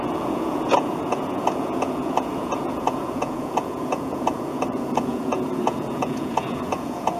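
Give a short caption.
Steady engine and road noise inside a moving car.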